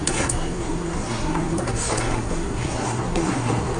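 Metal spatula stirring a watery curry in a frying pan, with several light clinks and scrapes against the pan over a steady low hum.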